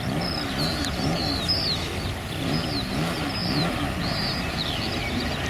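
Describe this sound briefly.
The Extra 300S model's O.S. Max glow engine idling as the plane taxis, its pitch rising and falling over and over. Birds chirp throughout.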